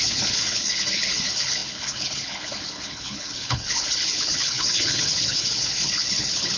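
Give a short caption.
Running and poured water splashing in a bathtub as a dog is rinsed down.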